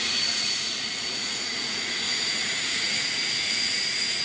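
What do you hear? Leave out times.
Jet Provost's Viper turbojet running on a ground run, a high whine over a steady rushing jet noise, the whine rising slowly in pitch as the engine spools up.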